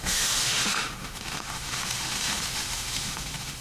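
Hands crushing and crumbling soft, powdery gym chalk: a loud crunchy squeeze in the first second, then scattered small crackles as the chalk breaks apart.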